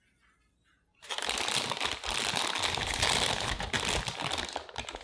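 Clear plastic disposable piping bag crinkling and rustling as hands gather it up around the batter. It starts suddenly about a second in, runs as a dense, loud crackle of many small clicks, and thins out just before the end.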